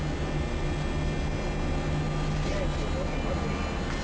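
Offshore crane's engine and hydraulic machinery running with a steady, loud low drone.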